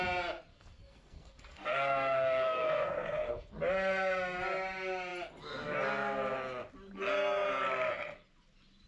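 Sheep bleating over and over: five long bleats, one about every two seconds.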